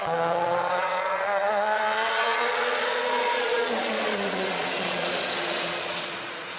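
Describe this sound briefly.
British F3 racing cars' 2-litre four-cylinder engines running at speed on track.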